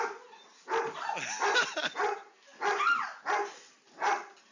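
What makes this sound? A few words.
dog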